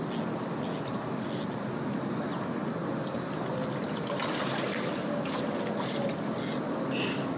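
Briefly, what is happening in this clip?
Insects chirping.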